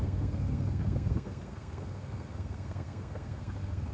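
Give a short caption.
Indian motorcycle's V-twin engine running steadily at cruising speed, with wind and road noise.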